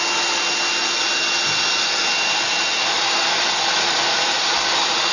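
Black & Decker SW105 Stowaway 1000 travel hairdryer running steadily with its air concentrator nozzle fitted, blowing hot air: an even rush of air with a thin, steady high whine.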